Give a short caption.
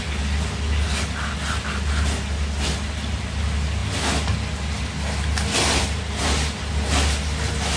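Kitchen knife scoring whole red snapper on a plate: irregular short scrapes and clicks as the blade cuts through the scaled skin and touches the plate.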